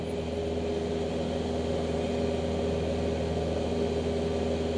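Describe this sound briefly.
Single-engine light airplane's piston engine and propeller droning steadily in cruise, heard from on board.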